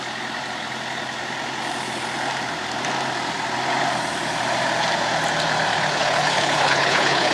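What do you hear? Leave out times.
Pickup truck engine running as the truck drives slowly over a dirt field, growing steadily louder as it comes up close.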